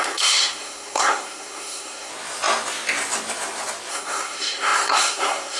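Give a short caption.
A hand screwdriver driving screws into the plastic back cover of an LED TV at its stand mount. About half a dozen sharp clicks and knocks come at uneven intervals.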